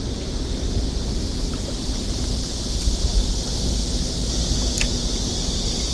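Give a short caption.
Wind rumbling on the microphone under a steady high hiss.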